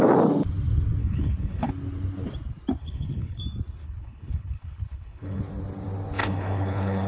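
Outdoor ambience: a low rumble with a few sharp knocks and a brief high chirp like a bird. A steady low hum comes in about halfway through.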